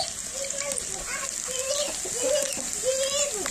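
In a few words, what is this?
frying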